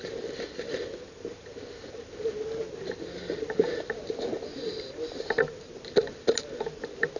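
Movement through dry brush, with branches and leaves brushing against gear, then a few sharp snaps, the two loudest close together about six seconds in.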